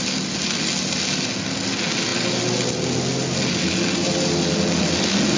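Electric arc welding: the arc crackling and sizzling steadily with a low hum underneath, as a crack in a truck's rear axle housing is welded.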